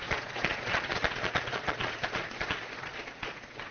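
Audience applauding: a dense patter of many hands clapping that thins and fades near the end.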